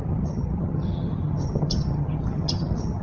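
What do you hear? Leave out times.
Small songbirds chirping: many short, high, quick notes all through, over a steady low hum. Three sharp clicks stand out.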